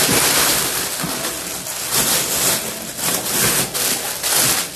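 Rustling and handling noise from items and their packaging being picked up and moved, with a few brief louder rustles scattered through.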